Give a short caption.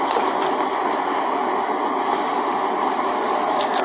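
Carbonated alcoholic drink poured out of a can onto sandy ground: a steady splashing, foaming stream. The can is about three quarters full, so the pour runs on without a break.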